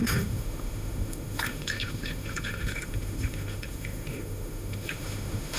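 A glass coffee carafe clinks once against a porcelain cup, then coffee is poured in with a couple of seconds of small splashing, trickling blips. Paper starts rustling at the very end.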